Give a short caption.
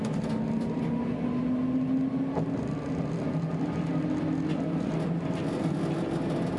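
Tatra T3S tram running along its track and gathering speed.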